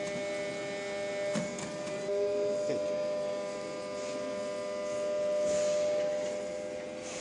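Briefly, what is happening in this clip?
Bag feeder, conveyor belt and thermal transfer overprinter running.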